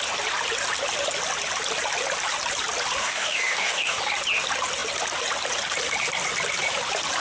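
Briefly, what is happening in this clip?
Water of a small cascading stream rushing and splashing over rocks, a steady, even rush with little depth.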